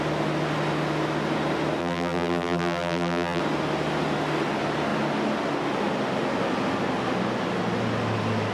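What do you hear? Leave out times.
Lovol 1006TANG six-cylinder gas engine of an 80 kVA biogas generator set running steadily.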